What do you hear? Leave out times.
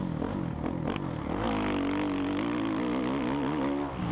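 Motocross dirt bike engine revving hard through the gears, its pitch climbing and dropping back over and over as the rider accelerates, shifts and backs off, picked up close by a helmet-mounted camera. Scattered knocks come through over the engine.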